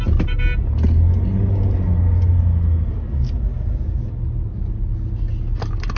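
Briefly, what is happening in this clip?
Inside a car's cabin while driving: a steady low rumble of engine and road, with scattered short clicks and knocks.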